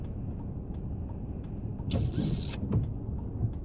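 Low, steady car rumble heard inside the cabin, with a brief hissing swish about two seconds in.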